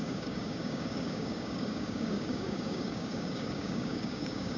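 Propane camp stove burner flame burning under a pan of cooking meat: a steady, low rushing noise, with a few faint ticks.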